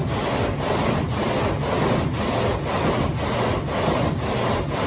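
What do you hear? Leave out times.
Multi-blade marble gang saw cutting a stone block under cooling water.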